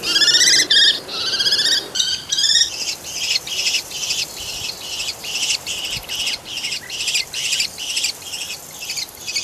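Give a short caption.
Common kestrels calling.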